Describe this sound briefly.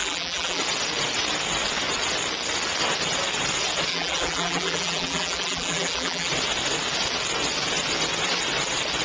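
Steady, even background hiss with no speech, unchanged throughout.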